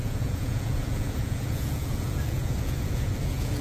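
Fourteen-wheel Tata diesel truck running at speed, its engine and road noise making a steady low rumble with no change through the moment.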